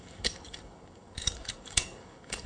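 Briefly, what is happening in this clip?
Hand cutter snipping a wooden skewer to length: a few light clicks.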